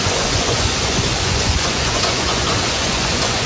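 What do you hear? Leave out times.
Heavy rain pouring down in a steady hiss, with a few faint taps of single drops.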